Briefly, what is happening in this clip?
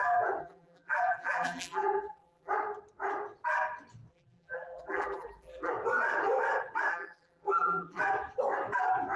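Shelter dogs barking in quick runs of barks.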